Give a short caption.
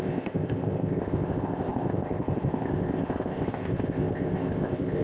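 Dense, rumbling, fluttering noise buffeting the microphone of a handheld phone being carried while walking.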